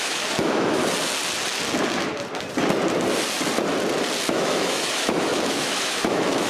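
Aerial fireworks display: shells bursting about once a second over a continuous crackle of glittering stars.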